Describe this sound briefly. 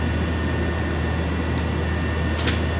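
Rear-loader garbage truck running steadily with a constant low hum and a steady high whine, broken by scattered metallic clanks and knocks.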